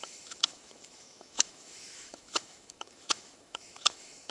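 CRKT Crawford Kasper folding knife whittling a stick of cold, hard pine: a run of short, sharp cutting strokes as the blade bites in and slices off chips, unevenly spaced at about one or two a second.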